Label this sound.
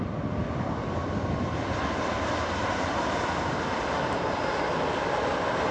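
jet airliner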